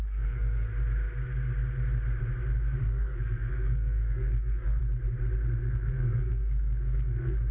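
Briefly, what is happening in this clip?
Light-rail train running along the track, heard from a camera on the front of the train.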